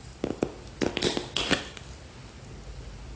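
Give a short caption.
Handling of a small plastic cup of confetti: light plastic clicks and jingly taps.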